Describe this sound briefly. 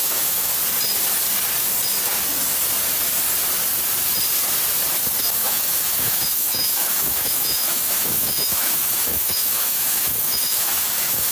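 Laser cutting machine's cutting head blowing a steady hiss of assist gas while it cuts sheet steel.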